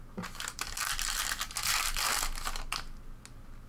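Foil trading-card pack being torn open and its wrapper crinkled, a crackling rustle lasting about two and a half seconds that is loudest around the middle.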